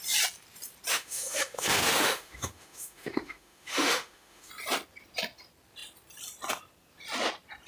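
Footsteps crunching and rustling through dry fallen leaves: a dozen or so short, irregular crunches about a second apart, with quiet between them.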